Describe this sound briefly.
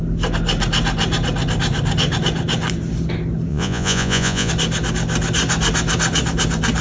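A metal coin scratching the coating off a scratch-off lottery ticket in rapid back-and-forth strokes.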